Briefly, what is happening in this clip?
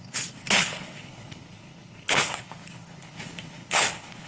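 Dry fern and frond stems cracking sharply as they are cut down.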